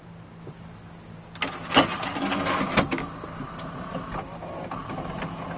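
Sony MDP-533D laserdisc player's motorised disc tray drawing in: a small motor and gear train whirring, with a string of clicks and rattles for about four seconds, ending in a sharp click as the tray seats.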